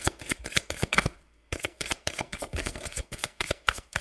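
A deck of tarot cards being shuffled by hand: a rapid run of card flicks that breaks off briefly about one and a half seconds in, then resumes.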